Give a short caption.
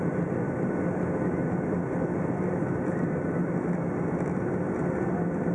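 Boeing 757 jet engines idling as the aircraft taxis, heard inside the cabin: a steady rumble with a faint steady hum and a high tone over it.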